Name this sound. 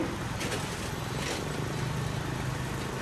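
bulldozer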